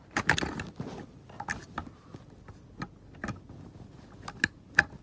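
Irregular small clicks and knocks of a metal replica Curotto-Can being handled and fitted onto the lift arms of a toy front-loader garbage truck, with a sharp loudest click near the end.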